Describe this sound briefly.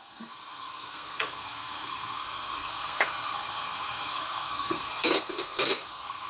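Large pot of borscht simmering on the stove: a steady bubbling hiss.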